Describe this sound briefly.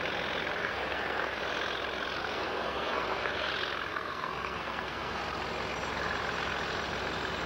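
English Electric Class 37 diesel-electric locomotive hauling a freight train slowly past, its engine running with a steady low drone over the rumble of wheels on the rails.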